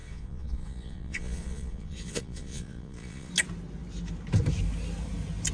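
Steady low hum inside a vehicle's cabin, the running engine of a parked SUV, with a few small sharp clicks and a soft thump about four and a half seconds in.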